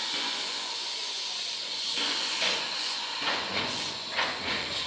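ČSD class 314 steam locomotive 314.303 hissing steam steadily, with a few short, sharp sounds over the second half.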